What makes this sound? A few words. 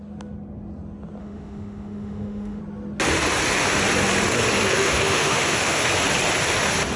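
water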